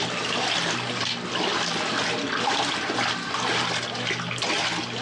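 Consul Facilite CWG11 top-load washing machine agitating on its turbo setting: water churning and sloshing in the tub over a steady motor hum, the agitator fitted with its spiral attachment.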